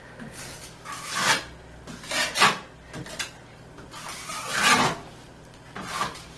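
Metal joint knife scraping wet joint compound across a plaster wall, in a handful of separate strokes about half a second each as the compound is spread and smoothed into holes.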